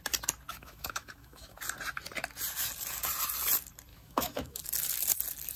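A white cardboard box being slid open by hand: a sharp tap at the very start, small clicks, then the paperboard scraping and rustling. Near the end comes the rustle of the white wrapping around the endomotor handpiece as it is lifted out.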